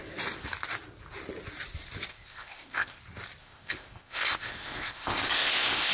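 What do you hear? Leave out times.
Crunching and rustling of dry fallen leaves on a forest path.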